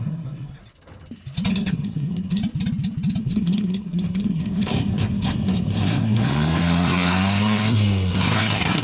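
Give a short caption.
1979 Chevrolet LUV pickup's four-cylinder engine running and being revved up and down.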